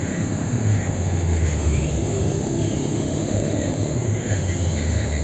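Insects trilling steadily in a field in one continuous high-pitched drone, with a faint low rumble underneath.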